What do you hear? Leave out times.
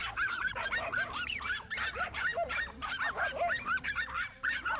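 A pack of dogs barking and yapping rapidly and without pause, several voices overlapping, as they hold a lizard at bay and attack it.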